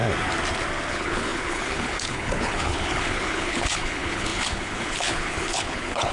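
Chef's knife chopping wet escarole on a wooden cutting board: a handful of separate, irregular chops from about one and a half seconds in, over a steady background noise.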